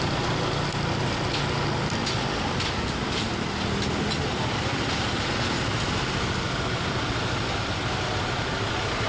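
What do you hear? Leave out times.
Motorcycle engine running steadily amid road traffic noise.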